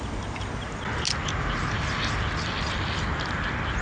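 Pond-side outdoor ambience: a steady low rumble with a single sharp click about a second in, and a bird chirping in quick repeated notes near the end.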